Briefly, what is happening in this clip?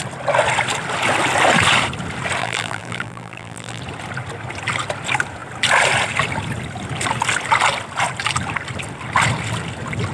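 Waves slapping and sloshing irregularly against the hull and outrigger of a small drifting boat at sea.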